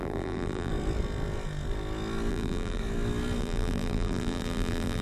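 Suzuki SP250's single-cylinder four-stroke engine pulling hard in second gear as the front wheel lifts into a wheelie, its note fairly steady. Wind rumbles on the microphone.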